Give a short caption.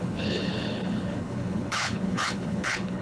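Three short hisses of an aerosol canola-oil cooking spray, laying a light coating of oil on a plastic stencil.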